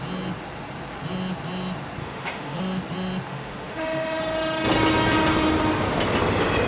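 Short, soft pitched notes sound in pairs. About four seconds in, a sustained horn-like tone begins, and a rush of noise builds under it. Both cut off abruptly just before the end.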